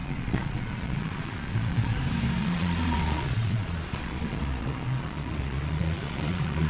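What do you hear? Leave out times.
Street traffic: a steady low rumble of engines from cars and motorbikes.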